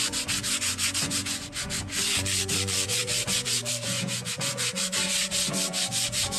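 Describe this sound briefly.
Hand sanding with a folded sheet of sandpaper on the red oxide primer of a steel boat deck, in rapid, even back-and-forth strokes. The paint is being keyed between primer coats.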